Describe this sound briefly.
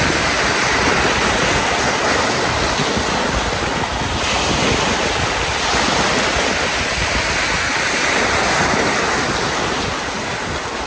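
Sea waves washing onto a rocky, pebbly shore, swelling and ebbing, with wind on the microphone.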